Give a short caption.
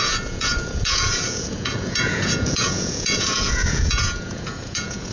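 A metal utensil scraping and clinking on a flat iron tawa griddle in quick irregular strokes as melting ghee is spread across it.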